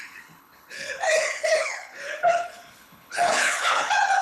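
People laughing in short bursts, then louder voices from about three seconds in.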